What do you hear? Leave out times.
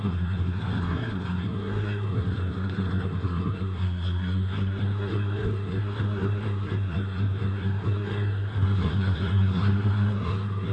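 DJI Phantom quadcopter's propellers and motors buzzing in flight, heard from its onboard camera.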